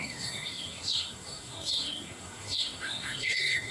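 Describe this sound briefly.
Small garden birds chirping and twittering.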